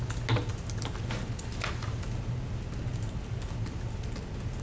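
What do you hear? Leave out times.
Laptop keyboard typing: sparse, irregular key clicks over a steady low room hum.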